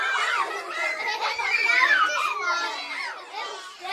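A group of young children squealing and laughing together, many high voices overlapping, excited at being misted with a water spray bottle during the story's rain scene.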